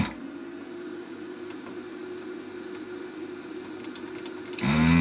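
Vacuum desoldering station's pump running with a loud steady hum, sucking molten solder out of a capacitor's joints on a multi-layer circuit board. It cuts off just after the start, leaving a faint steady hum, and switches on again near the end, its pitch rising briefly as it spins up.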